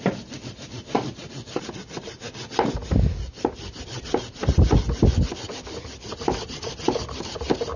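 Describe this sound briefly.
Hand saw cutting through a live ficus bonsai trunk: uneven back-and-forth strokes of the blade rasping through the wood, with sharp clicks as the teeth catch.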